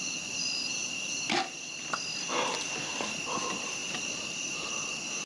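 A compound bow being shot: one sharp crack about one and a half seconds in as the arrow is released, over the steady chirping of crickets and other insects. The sound cuts off suddenly near the end.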